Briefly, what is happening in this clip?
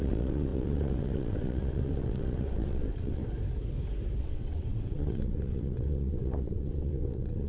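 Wind buffeting the camera microphone over the rumble of a cyclocross bike rolling fast over a dirt course, a steady low roar.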